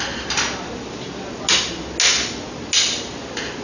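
Several sharp plastic clicks and taps, the loudest about two and three seconds in, as snap-on plastic side brackets are unclipped from a metal 3.5-inch hard-drive tray and set down on a tabletop.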